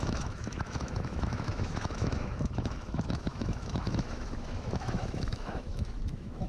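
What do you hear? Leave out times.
Mountain bike riding fast down a dirt forest trail: wind buffeting the microphone over the rush of tyres on dirt, with constant small rattles and knocks from the bike over bumps.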